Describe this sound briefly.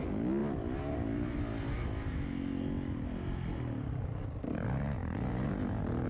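A vehicle engine running hard and revving up and down the whole time, its pitch rising and falling with the throttle, over a steady rush of noise.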